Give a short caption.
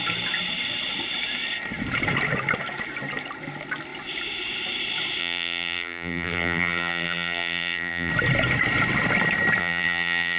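Scuba diver breathing through a regulator underwater.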